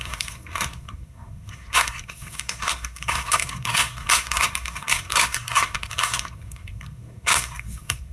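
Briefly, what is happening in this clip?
Rubik's cube layers being turned by hand.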